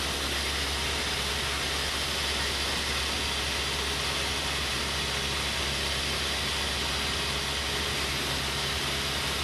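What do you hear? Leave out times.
Steady drone of a small propeller airplane's engine and propeller in flight, heard from inside the cockpit, with an even hiss of airflow over it.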